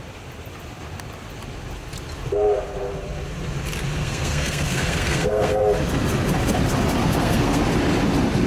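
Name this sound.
steam train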